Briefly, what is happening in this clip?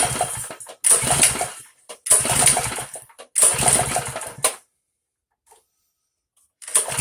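Small single-cylinder mini bike engine being pull-started by its recoil starter with the choke on.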